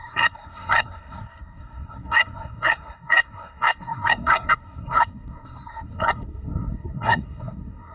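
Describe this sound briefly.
A flock of geese calling overhead: many short, overlapping honks and cackles repeating quickly and without a break, over a low rumbling noise.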